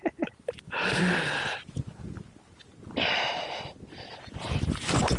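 A fairway wood swung and striking a golf ball off the turf: a short rising swish, then a sharp crack just before the end. Earlier there are two soft rushing noises.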